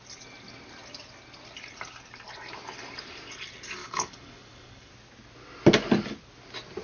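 Broth poured in a thin stream from a plastic pitcher through a canning funnel into a jar of chopped turkey: a faint, steady trickle. Near the end a short, louder knock as the pitcher is set down.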